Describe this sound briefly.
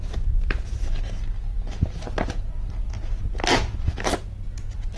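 Paper tearing and crinkling as the perforated side strips of a Google AdSense PIN mailer are ripped off and the mailer is opened: a run of small crackling rips.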